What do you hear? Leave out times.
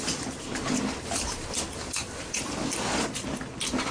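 Close-up chewing and biting of crispy fried chicken.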